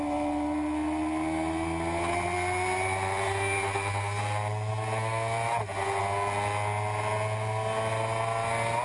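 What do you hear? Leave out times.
Suzuki sport bike engine running hard on track, heard onboard over steady wind rumble. Its pitch sags.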